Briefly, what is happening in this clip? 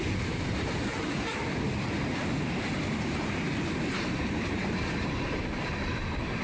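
Freight train cars rolling past at a level crossing: a loud, steady rumble with wheels clacking over the rail joints.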